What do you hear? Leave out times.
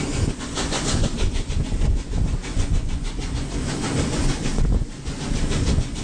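Carriage of a steam-hauled train rolling along, its wheels clattering steadily over rail joints and points.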